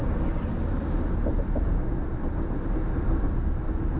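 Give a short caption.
Steady low rumble of a car driving at freeway speed, heard from inside the cabin: the continuous mix of tyre and engine noise.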